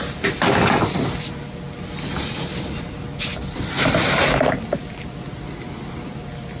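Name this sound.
turntable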